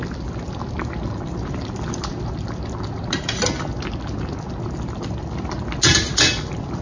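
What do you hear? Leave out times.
Cooking in a pot: thick beef and tomato sauce simmering with a low steady bubbling while it is stirred, with occasional sharp metal clinks.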